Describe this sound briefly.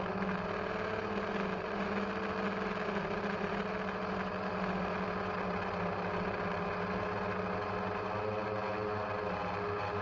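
Electric motors and propellers of a multirotor drone, heard close up from the camera mounted on it.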